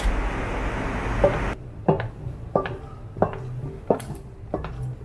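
Steady airliner cabin noise. After a cut about one and a half seconds in, high-heeled shoes clack on metal escalator steps, about one and a half sharp steps a second.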